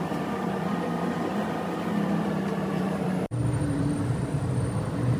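Steady low hum with a few faint held tones. About three seconds in it breaks off abruptly and a slightly different steady hum takes over, with a thin high whine above it.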